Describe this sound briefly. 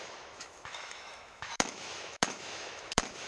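Rapid gunfire from a semi-automatic long gun.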